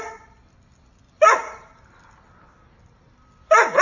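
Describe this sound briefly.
Young Doberman barking: seven short, loud barks, mostly in quick pairs.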